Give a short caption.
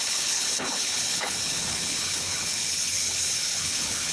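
Steady steam hiss and running noise on the footplate of GNR N2 0-6-2 tank steam locomotive 1744.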